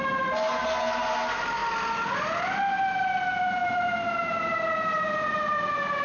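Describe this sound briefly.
Fire truck siren wailing. It winds up quickly.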